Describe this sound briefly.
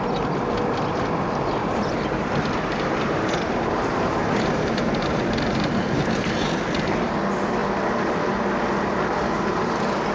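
Road and engine noise of a moving car heard from inside the car, steady throughout, with a few faint clicks and rattles.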